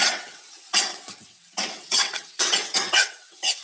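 Metal spoon scraping and clinking against a stainless steel electric skillet as sliced bell peppers and onions are stirred, about two strokes a second.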